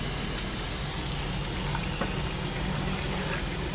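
Steady hiss of hot water running through a soda-fountain drain into a floor sink, over a low steady hum, with one light click about halfway through.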